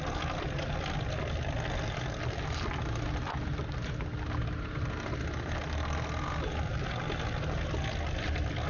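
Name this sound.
vehicle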